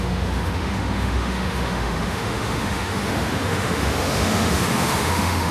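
A vehicle on wet pavement: steady road hiss over a low engine hum, with the tyre hiss swelling about four and a half seconds in as it passes close by.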